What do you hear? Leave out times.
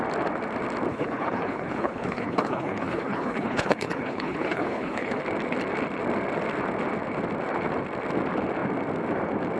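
Steady wind rush on the microphone and tyre noise of a road bicycle climbing along the road edge.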